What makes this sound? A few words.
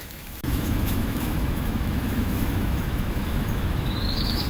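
ambient noise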